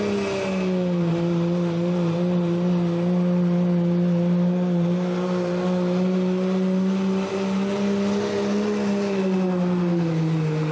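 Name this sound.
diesel truck engine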